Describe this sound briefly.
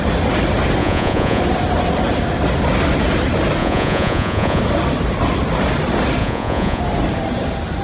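New York City subway F train of R160 cars pulling into an elevated station and rolling along the platform.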